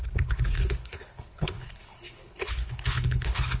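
Computer keyboard keystrokes: a quick run of typing, a pause of about a second and a half, then typing again.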